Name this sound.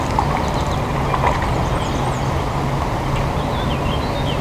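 bird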